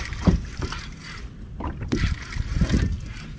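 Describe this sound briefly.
Water lapping and slapping against a small boat's hull, with a low uneven rumble of wind on the microphone and a few irregular knocks against the boat.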